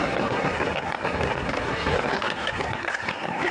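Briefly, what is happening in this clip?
Skateboard wheels rolling over stone plaza paving: a steady rumble broken by frequent sharp clacks.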